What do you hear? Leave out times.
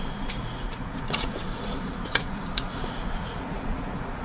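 Groceries being handled in a reusable shopping bag.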